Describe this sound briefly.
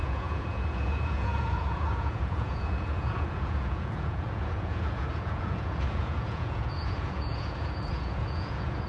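Freight train of tank cars rolling slowly around a curve: a steady low rumble of wheels on rail with high steady wheel squeal from the curve.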